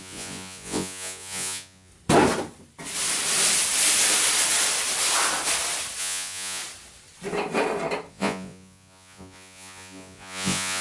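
Cardboard shipping box and packing material being handled and unpacked: rustling and scraping of cardboard and packing, with a sharp knock about two seconds in.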